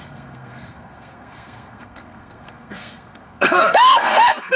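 A person's sudden burst of high-pitched laughter, a few quick rising-and-falling whoops lasting about a second, breaking in about three and a half seconds in after a quiet stretch.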